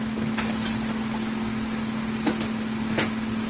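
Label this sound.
cardboard box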